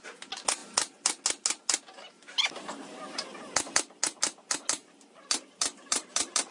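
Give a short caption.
Pneumatic nail gun firing nails into pine pallet boards, sharp shots coming in quick runs with pauses between them.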